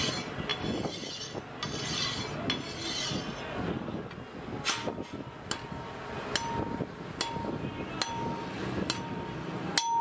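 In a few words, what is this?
knife sharpening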